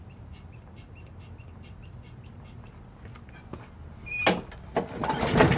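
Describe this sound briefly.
Craftsman 6.5 hp Briggs & Stratton push lawn mower engine.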